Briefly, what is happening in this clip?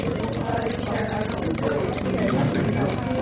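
Indistinct background voices with a running string of light clicks and clinks.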